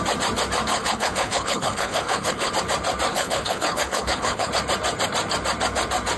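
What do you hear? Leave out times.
Electric chaff cutter running, its flywheel blades chopping green fodder stalks in a fast, even rhythm of cuts.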